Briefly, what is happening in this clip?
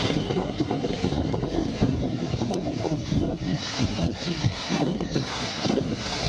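A Renfe Talgo train passing close by at speed.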